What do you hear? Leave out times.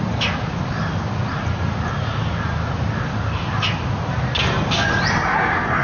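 Indochinese roller (Coracias affinis) giving its harsh, scolding, crow-like call, a series of rasping arched notes in bursts, with short sharp high notes scattered among them over a steady low background hum.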